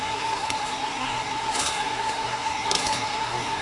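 A person chewing a bite of quesadilla, with a few soft crunches, over a steady machine hum that carries a constant high tone.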